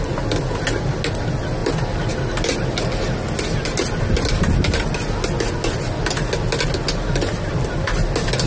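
Metal forks and spoons clicking and scraping irregularly against plates while two people eat.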